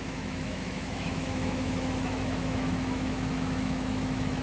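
Steady whir of power-amplifier cooling fans in a sound-system rack, with a constant low electrical hum underneath.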